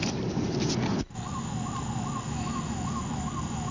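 A rushing noise for about a second, cut off suddenly. Then a siren yelping, its pitch rising and falling about three times a second.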